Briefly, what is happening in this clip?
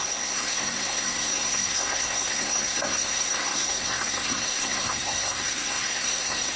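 Tap running steadily into shallow water in a stainless steel sink, with the occasional small splash.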